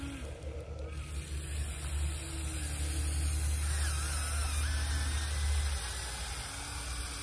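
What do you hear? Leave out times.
Electric motors of a Huina 1593 RC excavator whining in short spurts that rise and fall in pitch as the boom, arm and bucket move.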